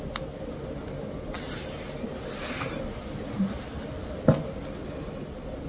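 Fabric handled by fingers as it is pinched into pleats: a soft rustle about one and a half seconds in, with a faint small click before and after it.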